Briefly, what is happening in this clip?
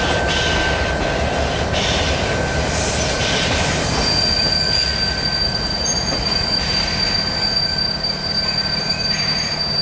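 141R steam locomotive hauling a special train away and past.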